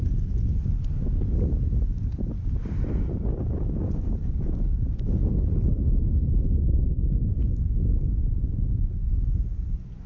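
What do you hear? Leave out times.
Wind buffeting a GoPro 5 action camera's microphone while skiing downhill, a loud low rumble.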